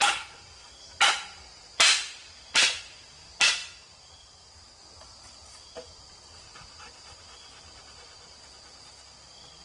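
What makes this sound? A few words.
tool strikes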